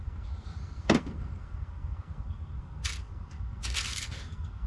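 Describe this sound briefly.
Aluminium foil being handled and folded over a pan of fish fillets: scattered sharp clicks and short crinkling crackles.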